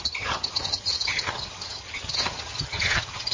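Metal spatula stirring a wok full of snails in their shells: the shells clatter and rattle against the steel pan and each other in irregular scrapes and clicks, over a light sizzle from the hot pan.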